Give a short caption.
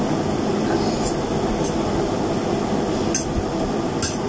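Metal fork and spoon clinking lightly against a stainless-steel bowl of noodles, a few soft scattered clicks over a steady low background hum.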